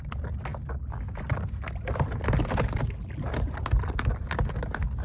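Sounds of a small fishing boat riding at sea: a low steady rumble with water against the hull, and many scattered small clicks and knocks.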